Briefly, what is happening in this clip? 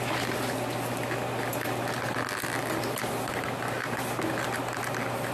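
Scattered light clicks and ticks, irregular and of varying size, over a steady low hum.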